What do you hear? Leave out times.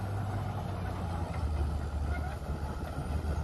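Crawler bulldozer's diesel engine running steadily as it pushes soil with its blade, a low drone whose note shifts a few times.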